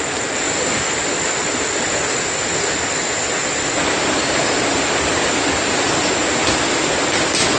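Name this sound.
plant stems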